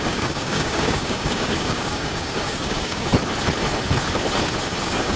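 Steady classroom room noise, an even hiss-like hum, with a few faint ticks, the clearest about three seconds in.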